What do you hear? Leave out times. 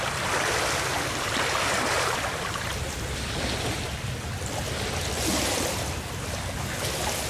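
Small waves on a lake lapping and splashing in uneven swells, over a low wind rumble.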